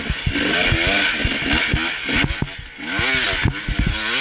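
Dirt bike engine revving up and down over and over as it is ridden through sand, with frequent sharp knocks as the bike hits the bumps.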